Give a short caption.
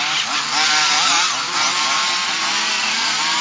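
Several radio-controlled racing buggies' small two-stroke engines running at high revs and overlapping, each pitch rising and falling as the cars accelerate and back off.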